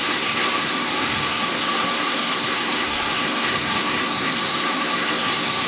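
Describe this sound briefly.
Bench milling machine's spindle running steadily at its maximum speed, with a constant whine over a motor hum, while a small centre drill is fed into the workpiece.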